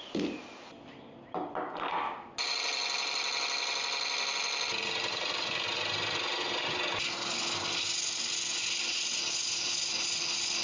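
A knock and some clatter as the work is fitted, then a wood lathe spinning a walnut and skateboard-plywood blank while a gouge cuts it, a loud steady hissing shear. In the last few seconds the sound shifts to sandpaper rubbing on the spinning wood, and it cuts off abruptly near the end.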